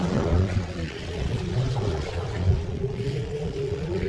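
Engine of a motorized watercraft running steadily, with a low rumble and a single droning note that wavers slightly in pitch.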